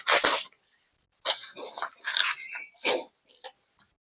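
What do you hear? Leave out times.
Banana plant being cut down with a large knife: short chops and snaps mixed with rustling and tearing of banana leaves and stalks.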